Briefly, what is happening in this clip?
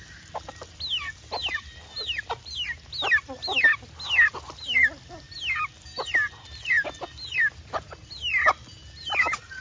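Mixed flock of domestic ducks, geese and chickens calling while feeding.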